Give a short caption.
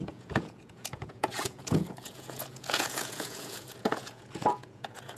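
Plastic shrink-wrap crinkling and tearing as card tins are unwrapped, with frequent sharp clicks and knocks from the tins and packs being handled.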